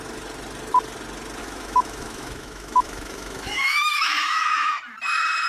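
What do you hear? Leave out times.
Film countdown leader.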